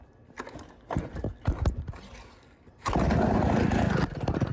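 A 1956 David Bradley two-stroke chainsaw being pull-started: a few knocks and rattles, then about three seconds in the engine catches and runs loud and fast for about a second before cutting out, with a clatter just after.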